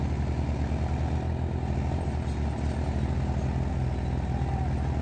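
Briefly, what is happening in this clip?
Diesel engines of a Mahindra Arjun 555 and a New Holland 3630 tractor running hard together under load as they pull a loaded sugarcane trailer.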